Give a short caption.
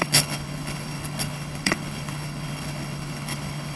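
Computer mouse button clicking, nine short sharp clicks at uneven intervals as shapes are selected and filled with the shape builder tool, over a faint steady hum.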